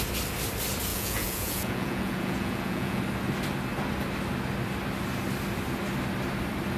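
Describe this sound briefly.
A steady low mechanical hum with an even background noise.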